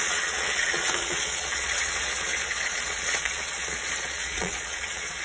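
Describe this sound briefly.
Marinated chicken pieces sizzling in hot olive oil in a frying pan.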